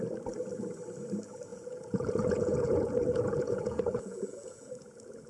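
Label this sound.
scuba bubbles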